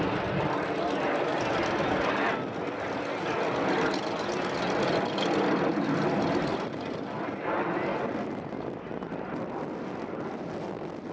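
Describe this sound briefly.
Learjet's twin jet engines roaring during a low aerobatic pass.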